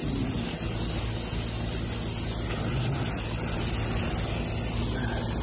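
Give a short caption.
Pressure washer's M5 twist nozzle shooting a straight high-pressure water jet against a stucco wall to knock off fungus gnat specks: a steady, loud hissing spray with a low steady hum underneath.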